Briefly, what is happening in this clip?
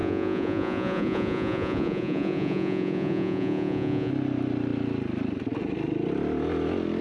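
Yamaha YFZ450R sport quad's single-cylinder four-stroke engine under way, revving up and easing off.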